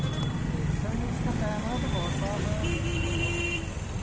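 Road traffic heard from an open e-rickshaw: a steady rumble of road noise, with a horn sounding one steady note for about a second near the end.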